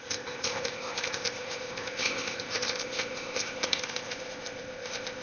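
A small clear plastic hardware bag crinkling as it is handled and opened, with many small irregular crackles.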